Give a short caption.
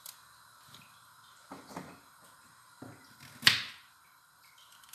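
Scattered sharp knocks of a kitchen knife and vegetables on a wooden cutting board, with cut pieces set down on a plate, about nine knocks in all at uneven intervals. A faint steady hum runs underneath.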